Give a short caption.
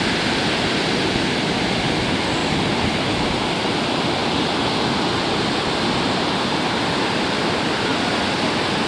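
Steady rush of ocean surf on the beach.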